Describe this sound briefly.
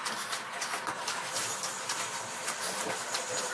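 Firm dough being kneaded by hand on a countertop: faint, irregular soft pats and small clicks as the hands push and fold it.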